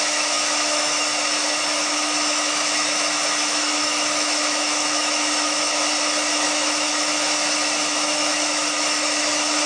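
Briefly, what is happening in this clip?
CNC router spindle running steadily while its engraving bit cuts into MDF board: a constant steady tone over an even hiss.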